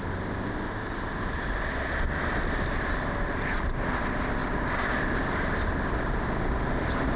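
Car driving on the road, heard from inside the cabin: a steady drone of road and engine noise.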